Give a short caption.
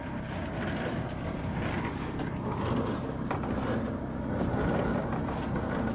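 Concrete mixer's engine running steadily, mixed with the rolling, gritty rattle of a wheelbarrow full of wet concrete being pushed across the deck.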